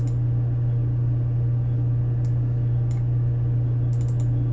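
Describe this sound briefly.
Computer mouse clicks.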